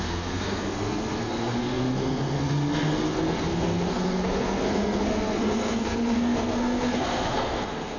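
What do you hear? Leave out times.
London Underground Bakerloo line train (1972 Stock) running through the tube tunnel. Its motor whine rises steadily in pitch as it picks up speed, over a loud rumble and rattle of wheels on rail.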